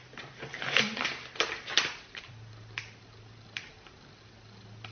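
A resealable plastic pouch crackling and crinkling in the hands as it is tugged at, its zip seal stuck shut: a run of sharp crackles through the first few seconds, with a low steady hum coming in about halfway.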